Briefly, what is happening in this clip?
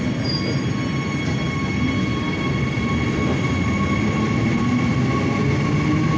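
Transperth electric train pulling away, its traction motors whining and rising steadily in pitch as it gathers speed.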